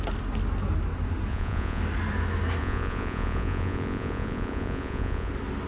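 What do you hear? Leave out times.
Scattered clicks, taps and light scrapes of hands handling things close to the microphone, over a steady low rumble of street traffic.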